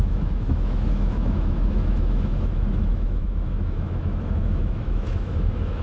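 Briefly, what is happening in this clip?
Steady low rumble of a car's engine and tyres, heard from inside the cabin while driving slowly in city traffic.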